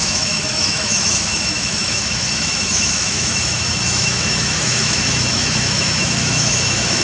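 Outdoor ambience: a steady low rumble, swelling a little about four and a half seconds in, under a constant high-pitched whine. Short faint chirps come every second or two.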